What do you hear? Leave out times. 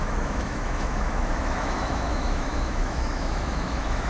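Road traffic at a level crossing.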